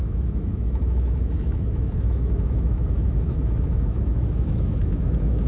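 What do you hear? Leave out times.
Cabin roar of an Airbus A319's landing rollout.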